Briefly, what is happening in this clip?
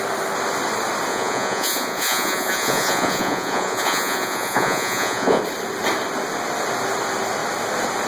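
Sawmill head rig and its machinery running with a steady roar, with a few brief louder bursts of noise along the way.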